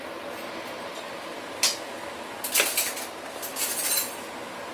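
Chicken stew simmering in a wok with a steady low hiss. A few light clinks and scrapes of kitchen utensils come about two, three and four seconds in.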